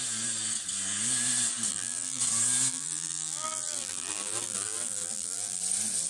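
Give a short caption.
Enduro dirt bike engine revving up and down as the rider rides up the trail.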